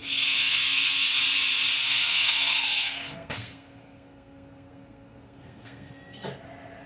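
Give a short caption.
1990 Haas VF-1 CNC mill's automatic tool changer retrieving a tool from its carousel, with several sharp clunks as the changer and spindle move.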